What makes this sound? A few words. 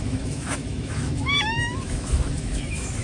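cat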